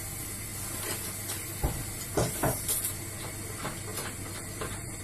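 A few light knocks and clatters about two seconds in, three close together, then a couple of softer ticks, as the plastic cooking-oil bottle is set down and handled after pouring. A steady low hum runs underneath.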